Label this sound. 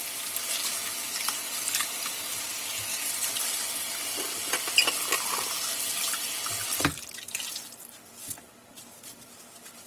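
water tap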